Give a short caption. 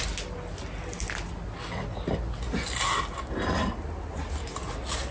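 Dog lead being handled and laid down.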